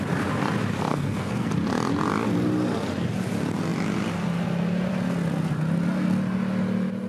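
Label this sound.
quad bike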